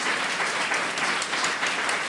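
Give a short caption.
A live audience applauding: many hands clapping in a steady, even stream.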